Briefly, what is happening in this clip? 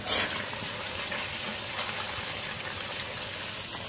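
Thick chicken kosha sizzling in a steel kadai as a steel ladle stirs and scoops it, with sharp clinks of the ladle on metal.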